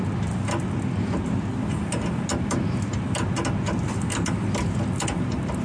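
Ratcheting box wrench clicking in short, irregular runs as it turns the inlet fitting on a brass thermostatic expansion valve, over a steady low hum.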